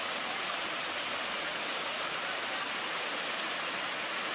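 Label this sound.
creek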